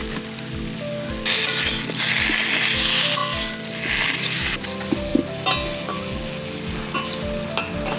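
Potato chunks frying in oil in a metal kadai while being stirred with a metal spatula. The sizzle swells loud from about one and a half seconds in, then drops back about four and a half seconds in to a lower sizzle with scattered clicks and scrapes of the spatula on the pan.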